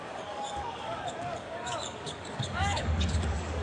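A basketball being dribbled on a hardwood court, with arena crowd noise throughout. A low crowd rumble swells about two-thirds of the way in.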